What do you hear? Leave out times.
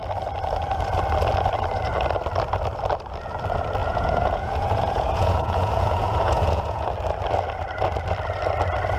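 Evolve Carbon GT electric skateboard riding over grass: its belt-driven motors whine, the pitch rising and falling with speed, over a steady low rumble.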